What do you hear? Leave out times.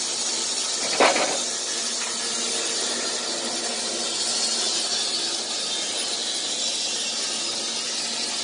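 Wood-Mizer LT15 band sawmill running on its electric motor: a steady hiss and hum from the motor and blade.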